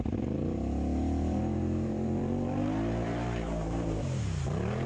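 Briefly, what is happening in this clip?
ATV engine ticking over.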